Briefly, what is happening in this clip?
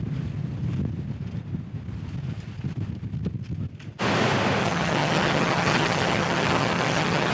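Water rushing and splashing along a Leopard 45 sailing catamaran's hull as it sails through choppy sea, with wind buffeting the microphone.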